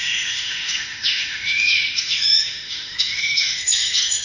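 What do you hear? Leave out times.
Dawn chorus of wild Australian birds: many overlapping chirps, trills and short whistled calls, dense and continuous.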